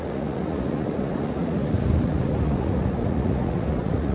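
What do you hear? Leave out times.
Ocean surf washing up a flat, wet beach, with wind noise on the microphone.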